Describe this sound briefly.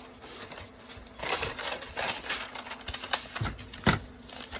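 Pink butcher paper being cut with scissors and handled on a table.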